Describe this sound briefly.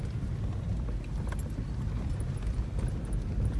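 Car driving over a rocky dirt track: a steady low rumble with scattered knocks and clicks from stones under the tyres.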